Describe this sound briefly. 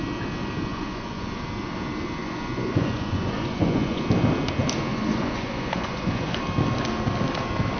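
Muffled hoofbeats of a Welsh pony cantering and jumping on soft indoor arena footing, over a steady hiss and hum of camcorder background noise.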